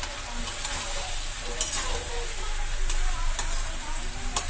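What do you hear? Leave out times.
Vegetables sizzling in a metal kadai while a metal spatula stirs them, scraping and clicking against the pan.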